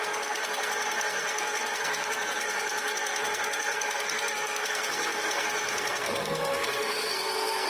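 End mill on a milling machine cutting into the side of a metal tube: a steady machining whine over cutting noise. Its tone shifts about two-thirds through, and it fades out near the end.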